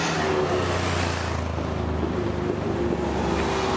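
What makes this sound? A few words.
motor scooter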